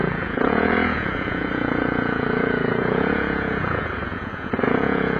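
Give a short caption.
Honda CRF250L's single-cylinder four-stroke engine under way on a trail, the throttle opened and shut again and again so the pitch rises and falls, with three louder bursts of throttle. There are short knocks and rattles from the bike going over bumps.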